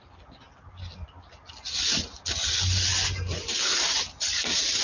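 Gloved fingers rubbing and pressing powdery bath bomb mixture into a small plastic flower-shaped cookie cutter on paper: dry rubbing, scraping sounds in four or five short bursts, starting about one and a half seconds in.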